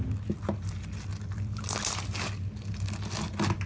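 Semi-floam, a pink slime packed with foam beads, giving a soft crunch as hands squeeze, stretch and poke it. Irregular small crackles run throughout, with louder ones about two seconds in and again near the end.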